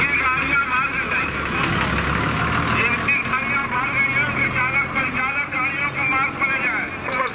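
Uttar Pradesh state transport buses idling in a bus depot, a low steady engine rumble under the overlapping chatter of many people. It starts suddenly after a brief gap.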